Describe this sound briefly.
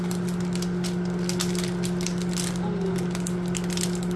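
Microwave oven running with a steady low hum while plastic cellophane wrap is crinkled and pulled off a pack of wooden waxing sticks, making many small crackles and clicks.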